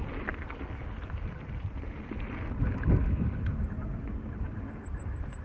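Mountain bike riding on dirt singletrack: a steady rumble of wind buffeting the action-camera microphone and tyres rolling over the trail, with scattered small rattles and ticks.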